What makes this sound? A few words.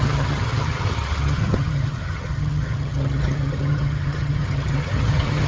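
ocean waves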